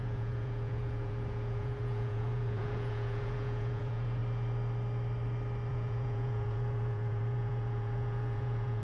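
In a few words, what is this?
truck engine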